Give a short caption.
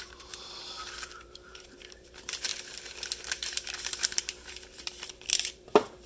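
Small plastic zip bags being handled and opened.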